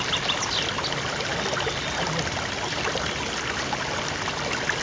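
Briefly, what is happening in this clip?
Running water: a steady, even rush, with a few faint high chirps over it.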